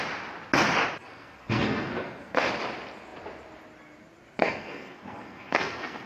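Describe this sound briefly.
Small Diwali firecrackers bursting on the ground.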